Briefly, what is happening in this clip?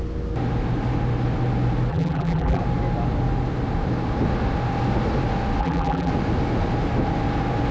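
Boat engine running steadily under a rushing haze of wind and water.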